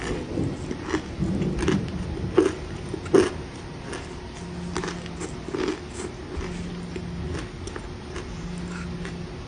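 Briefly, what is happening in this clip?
Close-up biting and chewing of compressed cornstarch chunks: irregular sharp, dry crunches, a few louder bites among many softer ones, over a steady hiss of rain.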